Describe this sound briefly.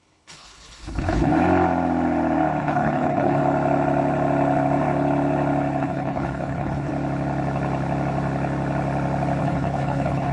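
Kia Stinger 3.3T's twin-turbo V6 cold start through aftermarket downpipes and a Borla cat-back exhaust.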